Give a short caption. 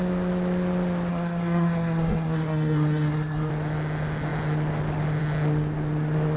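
ParkZone T-28 electric RC plane's motor and propeller, heard from a camera taped to its canopy.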